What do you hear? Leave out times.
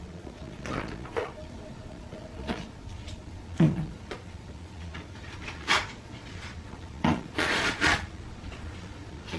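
A run of household handling noises: clicks and knocks of doors and a refrigerator being opened and closed, and packaged food being set down on a stainless-steel counter.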